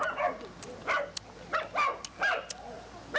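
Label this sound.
dog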